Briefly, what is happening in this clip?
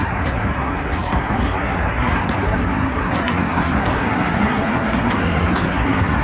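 Steady outdoor background noise, a low rumble under a soft hiss, with scattered light ticks and scuffs.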